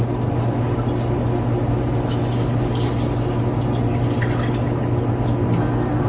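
Coconut milk poured from a can and a glass jug into a pan of simmering stew, with faint drips and splashes around the middle. A steady low hum runs underneath.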